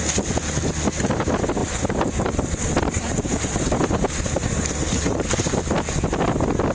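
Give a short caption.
Wind buffeting the microphone in gusts, over the steady low hum of a boat's engine running.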